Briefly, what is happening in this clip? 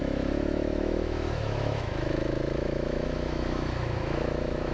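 KTM 690 single-cylinder motorcycle engine running under way.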